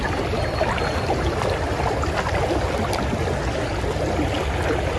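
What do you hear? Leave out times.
Shallow creek water running steadily over rocks in riffles, with a few faint ticks.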